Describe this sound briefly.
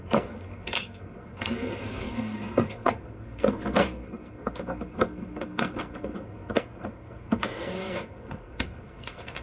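Scattered sharp clicks and knocks from hands working at the back of a large DLP projector, likely connecting it up to be powered on.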